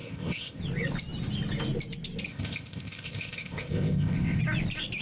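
A cage full of lovebirds chattering in rapid, high chirps and squeaks, with flutters of wings against the wire.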